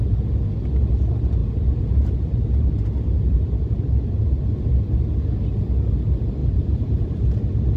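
Steady low rumble inside the passenger cabin of an Embraer 170 airliner descending to land: engine and airflow noise with no changes or distinct events.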